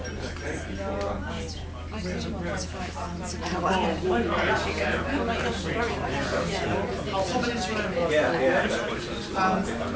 Art Gallery on the Atlantic Ocean - Voices
Voices heard during an art event in the gallery of a liner during an Atlantic crossing.. MixPre 3, 2 x Beyer Lavaliers.